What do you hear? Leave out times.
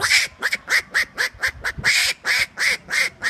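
A man's voice imitating a pigeon cooing, with repeated short coos that rise and fall in pitch.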